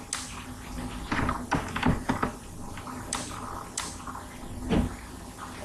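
Computer mouse clicking on a desk: a few sharp single clicks, just after the start and about three and four seconds in, with a short patch of softer knocks and rustles around two seconds in and a soft thump about five seconds in.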